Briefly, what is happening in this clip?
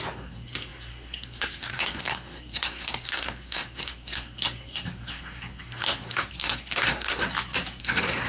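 Striped skunks eating dry cat food from a stainless steel bowl: irregular clinks and taps of kibble and snouts against the metal bowl, with crunching as they chew.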